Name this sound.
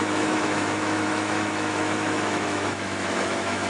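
motorboat engine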